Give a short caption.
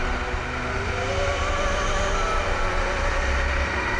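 Go-kart engine running, its revs rising and falling gently over a deep rumble.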